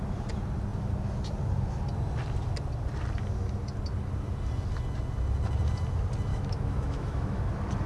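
2001 Ford Excursion's 7.3-litre Power Stroke turbo-diesel V8 idling steadily, with a few faint clicks over the low rumble.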